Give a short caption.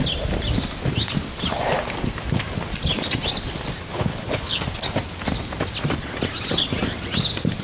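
Irregular soft footfalls on dry dirt, with small birds chirping repeatedly in short high calls.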